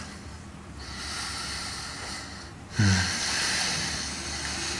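Close, heavy breathing: two long, airy breaths, with a short low groan that falls in pitch about three seconds in.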